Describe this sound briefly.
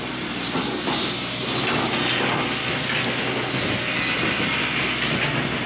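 Kobelco excavator's diesel engine running steadily under hydraulic load while its arm and bucket paddle through the sea, with constant churning and splashing of water as the barge is pushed along.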